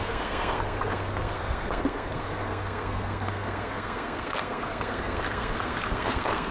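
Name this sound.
river water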